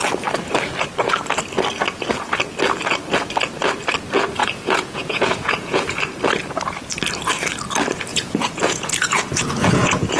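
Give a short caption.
Close-miked eating of stir-fried pork and kimchi.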